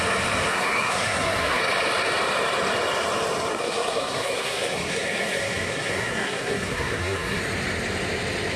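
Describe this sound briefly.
Claas Lexion 770 combine harvester running at close range, a loud, even machine drone with a steady hum and no change in level.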